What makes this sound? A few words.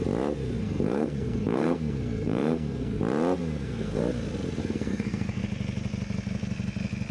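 motorcycle engine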